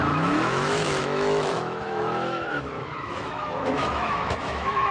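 A car engine revving hard, rising and falling in pitch, while the spinning rear tyres screech as the car does a burnout and drifts.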